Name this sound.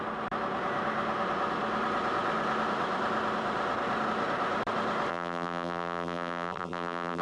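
truck engine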